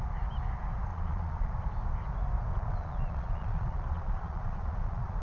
Moorlinse, Berlin Buch - near the pond, ambience
09:19 Moorlinse, Berlin Buch